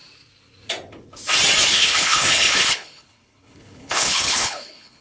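Angle grinder with a flap disc grinding down plug welds on a sheet-steel rocker flange, in a few short bursts separated by sudden near-silent gaps.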